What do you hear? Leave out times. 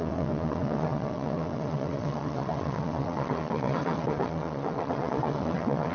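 Inside a moving Vancouver SkyTrain car: steady rumble of the wheels on the elevated guideway, with the whine of the car's linear induction motors.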